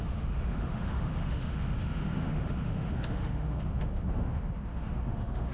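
Outboard motor running steadily, pushing a small open boat across choppy water, with a few light knocks along the way.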